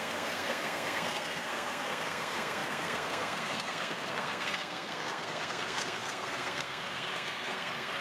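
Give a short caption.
OO gauge model trains running on the layout's track.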